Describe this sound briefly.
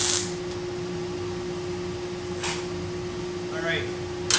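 MIG welder tack-welding steel pieces together.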